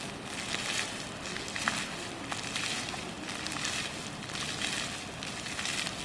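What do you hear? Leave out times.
Water jets of a ground-level splash-pad fountain spraying up and pattering back onto the paving, with a hissing splash.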